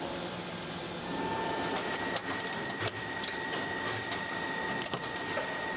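Kitamura Bridgecenter-6G machining center drilling S50C carbon steel with a 75 mm two-insert throw-away drill at 849 rpm: a steady machine noise. About a second in, the cut grows louder, with a steady high ringing tone and scattered sharp clicks and crackles. These stop about five and a half seconds in.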